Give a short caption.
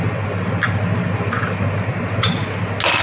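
Small metal screwdriver clicking and scraping against the plastic housing of a clamp meter during disassembly.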